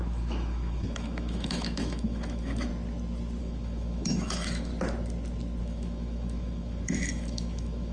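Metal fork clinking against a ceramic plate: a handful of short, sharp clinks, the loudest about three and a half seconds in.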